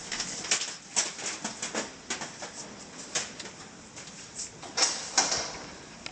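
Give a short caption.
Footsteps on a steel-grating walkway.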